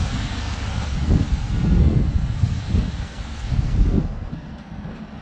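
Wind buffeting the camera microphone: a loud hiss with irregular low rumbling gusts, easing off near the end.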